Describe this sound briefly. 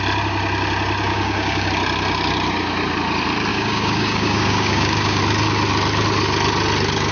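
Massey Ferguson 7250 DI tractor's three-cylinder diesel engine running steadily under load as it pulls a tine cultivator through soil.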